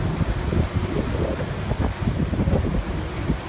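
Wind buffeting the microphone in gusts, over the rush of a moving boat's churning wake and a choppy sea.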